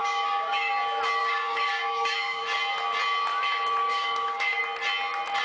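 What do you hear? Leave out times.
Church bells ringing in a rapid peal, struck in quick succession so that their tones ring on without a break.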